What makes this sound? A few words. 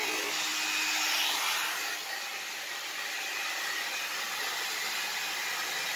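hair dryer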